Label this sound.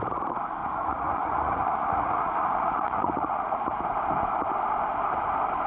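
underwater ambience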